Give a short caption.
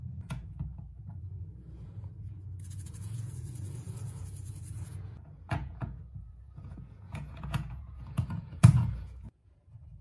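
Cloth wiping and rubbing over the metal casing of a 3.5-inch desktop hard drive, in irregular stretches of scraping, with handling clicks and knocks.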